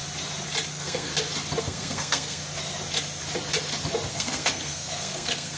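Plastic-card hot stamping machine running: a steady mechanical hum with repeated clicks and knocks, roughly two a second, from its card-feed and stamping mechanism.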